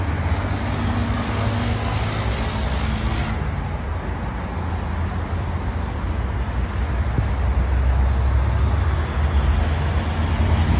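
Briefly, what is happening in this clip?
Steady road traffic from cars on a multi-lane road below, mixed with sandstorm wind buffeting the microphone in a heavy low rumble.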